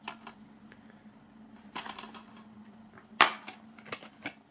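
Plastic DVD keep case being handled: soft rustling and light clicks as it is turned over, then one sharp snap about three and a half seconds in as the case is opened, followed by a few softer clicks. A faint steady low hum lies underneath.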